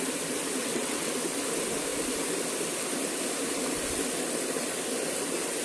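Steady rush of stream water spilling over rocks into a pool.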